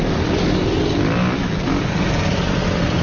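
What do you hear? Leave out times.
Dirt bike and quad ATV engines running and revving in a group, with the filming rider's own dirt bike engine loud and steady underneath.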